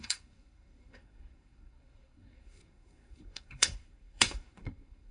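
Sharp clicks of mains switches being flicked: a pair about half a second apart at the start, then a louder pair about three and a half seconds in as the rocker switch on the dim-bulb limiter box is worked, with faint handling noises between.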